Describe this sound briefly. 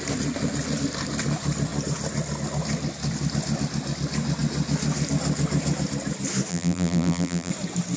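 Nissan Patrol GQ 4WD engine working under load while driving through a deep muddy bog hole.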